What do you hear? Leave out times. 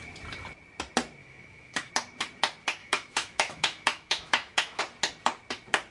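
Hands patting a ball of corn masa flat into a tortilla: a few scattered slaps.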